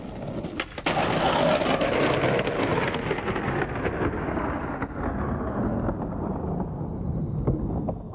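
Skateboard wheels rolling on concrete and the trucks scraping along a stone ledge in a grind, with a few sharp clacks of the board hitting the ground, two close together early on and two more near the end.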